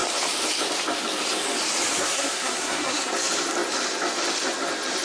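A snowboard sliding and scraping over packed snow, a steady rough noise with small rattles.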